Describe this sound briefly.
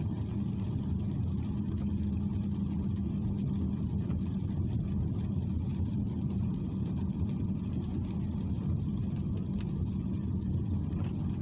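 Steady low drone of a car's engine and tyres heard from inside the cabin while driving on a rain-soaked road, with an even hiss of wet road over it.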